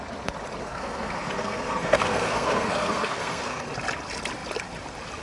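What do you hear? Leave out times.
Sea water washing and surging over a rocky reef flat, in slow swells, with wind buffeting the microphone.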